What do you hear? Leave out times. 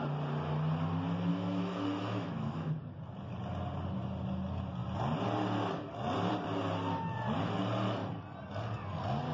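Monster truck engine revving hard in repeated surges, its pitch climbing and falling again and again.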